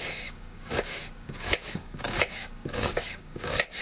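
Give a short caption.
Kitchen knife slicing an onion into chunks on a plastic cutting board.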